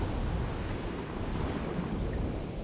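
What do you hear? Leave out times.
Ocean surf breaking and washing on the beach, with wind rushing over the microphone.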